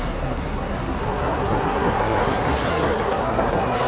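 A car driving on a wet road at night: steady engine and tyre noise.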